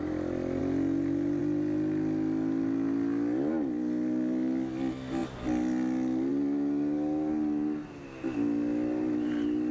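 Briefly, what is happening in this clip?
Motorcycle engine heard from the rider's seat as the bike is ridden along a street. The engine note climbs and falls several times, with brief dips in loudness between pulls.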